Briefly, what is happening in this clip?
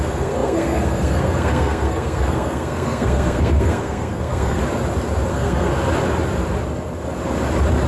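Wooden sweepstakes drawing drum being turned, its tickets tumbling inside in a steady rumble, with a couple of louder knocks.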